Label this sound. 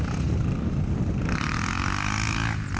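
motorcycle engine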